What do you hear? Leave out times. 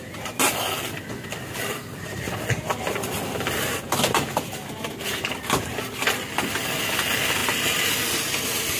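Foil-faced rubber-sponge sound-deadening sheet crinkling as it is handled and pressed by hand onto a car's bare steel roof panel. Irregular taps and clicks run throughout.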